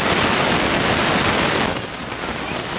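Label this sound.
wind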